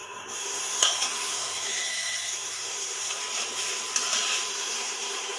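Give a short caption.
A metal spoon stirring grated carrots in a metal pan, scraping and knocking against the pan in irregular clicks.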